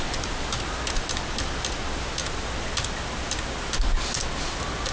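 Computer keyboard keys pressed singly, light scattered clicks at an uneven pace, with one dull low thump about three and a half seconds in.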